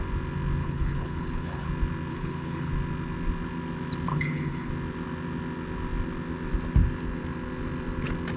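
A steady electrical hum made of many fixed tones, with a brief high beep about halfway through, a low thump, and a few sharp clicks near the end.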